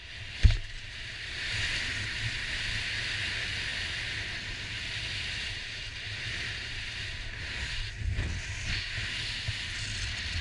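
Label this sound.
skis on snow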